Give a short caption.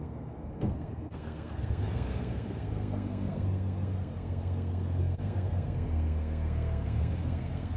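Volkswagen Golf GTI's turbocharged four-cylinder engine running as the car pulls away and drives off through a parking garage, its pitch rising and falling.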